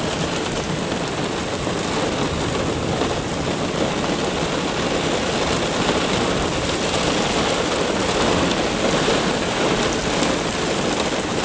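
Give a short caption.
Heavy thunderstorm rain pouring steadily onto pavement as a squall line passes over.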